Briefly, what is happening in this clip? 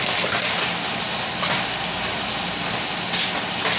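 A skillet of beef pepper steak in gravy sizzling steadily, with scattered small clicks and pops.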